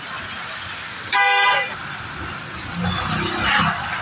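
A vehicle horn honks once, for about half a second, roughly one and a half seconds in, over the background noise of road traffic.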